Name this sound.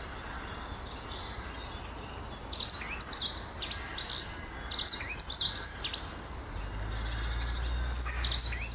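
songbird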